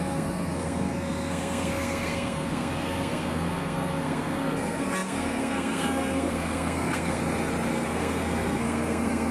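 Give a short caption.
Volvo FM12 truck's 12-litre straight-six diesel running steadily under heavy load, hauling a roughly 98-tonne transformer on a lowbed trailer.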